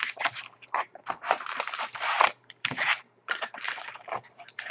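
Foil-wrapped trading card packs crinkling and scraping as they are pulled one after another out of a cardboard hobby box and set down on a table: a quick series of short rustles.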